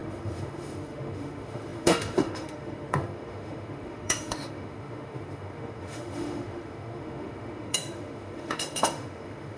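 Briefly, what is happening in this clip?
A spoon stirs and folds flour gently into thick brownie batter in a plastic bowl, making a steady soft stirring sound.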